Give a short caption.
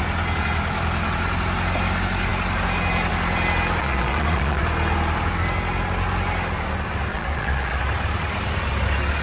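Engine of a Hoa Mai light dump truck loaded with sand, running low and steady as the truck creeps over rough ground.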